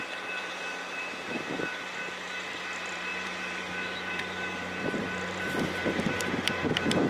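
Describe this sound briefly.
EMD F-unit style diesel locomotive running slowly with passenger coaches: a steady engine hum with a steady higher whine over it, and a few short bumps of wind on the microphone.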